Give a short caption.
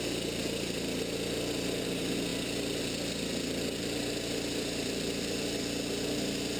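Wood-Mizer LT15 band sawmill's engine running hard while its band blade cuts a board from a western red cedar log.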